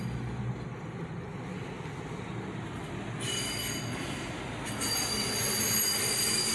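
Hi-rail work truck rolling along the track: its diesel engine runs low, and from about three and a half seconds in a steady high-pitched squeal from its rail wheels on the steel rail comes in and grows louder.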